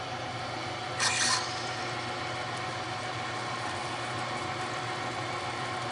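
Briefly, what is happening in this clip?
Hardinge lathe spindle running steadily while a number 21 drill is fed through a small insert under flowing coolant, drilling for a 10-32 left-hand thread.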